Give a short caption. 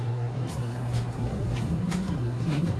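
KONE glass elevator's drive machinery starting up and running with a steady low hum, with scattered light clicks over it.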